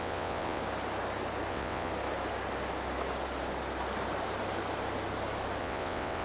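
Steady rush of a shallow, fast-flowing river running over a stony riffle, dropping away suddenly about six seconds in.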